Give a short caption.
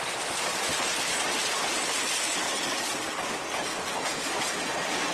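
Passenger coaches of a train rolling past close by: steel wheels clicking over the rail joints amid the steady noise of wheels on track.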